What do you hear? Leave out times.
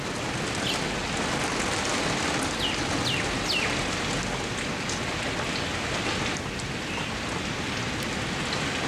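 Steady heavy rain falling, a dense even hiss. A few brief high chirps come through it now and then, and the level steps up and down abruptly a few times.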